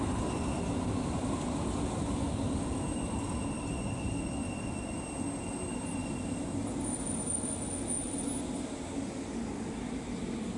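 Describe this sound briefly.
Light rail train running.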